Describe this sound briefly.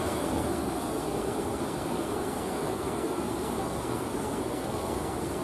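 Sea surf breaking and washing steadily, with wind buffeting the microphone.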